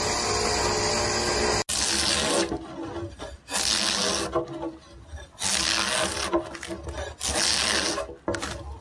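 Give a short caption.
A grinding machine runs steadily as its wheel grinds the teeth of a gear hob cutter, with a faint regular pulse.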